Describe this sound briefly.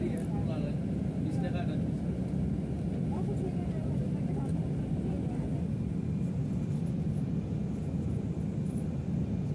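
A city bus heard from inside the cabin while it drives: a steady low engine and road rumble.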